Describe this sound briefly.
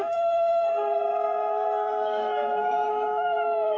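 Conch shells (shankha) blown in long, steady held blasts, with women ululating (ulu) over them in warbling calls, the customary sounds at a Bengali wedding rite.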